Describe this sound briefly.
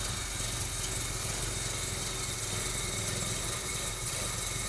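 Opel Manta B GSI's 2.0-litre four-cylinder engine idling steadily.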